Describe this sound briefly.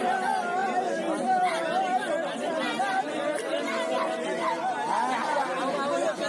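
A young girl crying and wailing, over a dense murmur of overlapping adult voices from mourners crowded around her.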